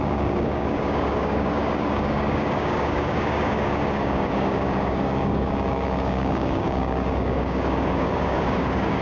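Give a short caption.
Nitro 200 paramotor's two-stroke engine and propeller running steadily in flight, its pitch drifting a little with the throttle, with wind noise over the microphone.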